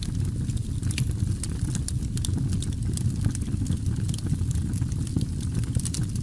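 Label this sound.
rumble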